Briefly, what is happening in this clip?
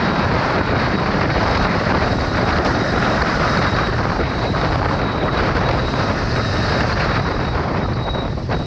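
Wind buffeting a GoPro's microphone at road speed on a moving motorcycle, with the bike's engine and road noise underneath. The noise is loud and steady throughout.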